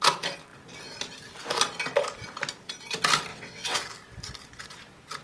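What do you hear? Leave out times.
Irregular sharp clinks and knocks of hard pieces of broken concrete and stone rubble striking one another as the debris is handled.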